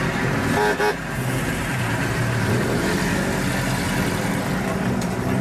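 Vintage Lea-Francis sports car's four-cylinder engine running steadily at low revs as the car moves off slowly, with a brief toot-like tone about a second in.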